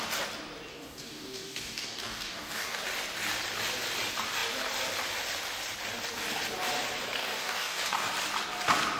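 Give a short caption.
Indistinct voices talking in a large, echoing hall, over a dry scratching of a block of blue chalk rubbed across a concrete floor. Now and then there is a knock.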